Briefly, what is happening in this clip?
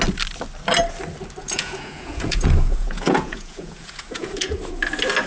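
A rusty metal hasp and chain on a wooden shed door clinking and rattling as the door is unlatched and opened.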